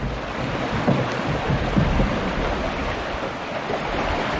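Rushing creek water with wind buffeting the microphone, and a few dull knocks.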